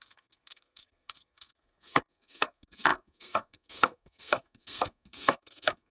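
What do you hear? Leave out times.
Chef's knife slicing raw unpeeled potatoes into thin rounds on a wooden cutting board.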